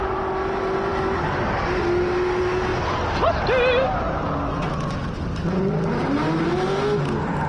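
Drift cars on track, with engines at high revs and tyres squealing as they slide. One engine's pitch climbs about two-thirds of the way through.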